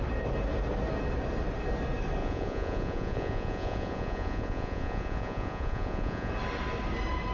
U Stýblů Praha, Česká republika - Passage
live in the passage